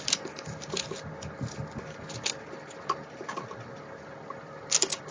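Cherry tomato halves, Brussels sprouts and garlic cloves set down one by one on parchment paper: a scatter of light, irregular taps and soft paper crinkles, with a small cluster of taps about four and a half seconds in.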